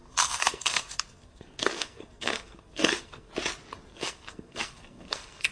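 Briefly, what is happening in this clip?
A man kissing a cat's head over and over.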